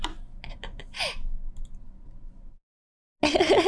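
A few light clicks and soft breaths, then a short burst of a woman's giggling about three and a half seconds in.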